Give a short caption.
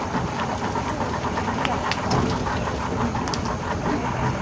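Steady low running of a river boat's engine at idle, with a few faint short high chirps over it.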